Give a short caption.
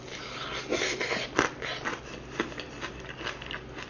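Close-miked biting and chewing of a cheese-seasoned fried chicken drumstick: crisp crust crunching and wet chewing clicks.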